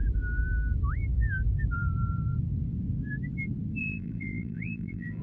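Someone whistling a slow, wandering tune: a single pure note that slides up and drops between short held pitches, with a steady low rumble underneath.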